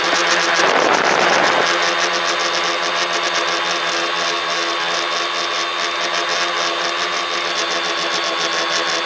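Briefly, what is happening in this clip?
Tricopter's electric motors and propellers buzzing steadily in flight, heard from a phone carried on the aircraft.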